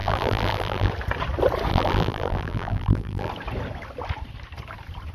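Wind buffeting the microphone in gusts, with a steady rushing noise of moving air or water.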